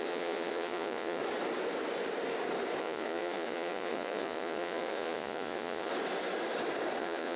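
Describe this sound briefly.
R62A subway train at the platform and pulling out, its motors and wheels giving a loud, steady running noise.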